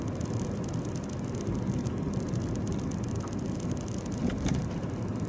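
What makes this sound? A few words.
car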